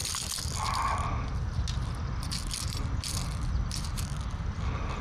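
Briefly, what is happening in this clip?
Grass rustling and crunching as a landed bass is grabbed and handled.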